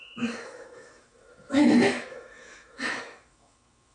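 Hard breathing from exertion during partner push-ups and squats: three or four short, forceful exhales, the loudest about one and a half seconds in.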